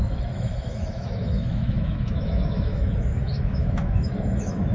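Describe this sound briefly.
Outdoor ambience: small birds chirping repeatedly over a steady low rumble.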